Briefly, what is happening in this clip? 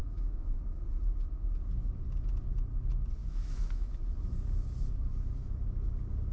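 Car driving through snowy city streets: a steady low engine and road rumble.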